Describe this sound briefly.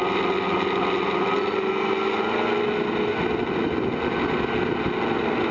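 A tricopter's electric motors and propellers whine steadily in flight, heard through the onboard camera.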